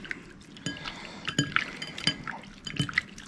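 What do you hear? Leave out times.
Raw fish fillets being squished and turned by hand in a bowl of hot sauce: wet squelching and dripping with irregular small clicks.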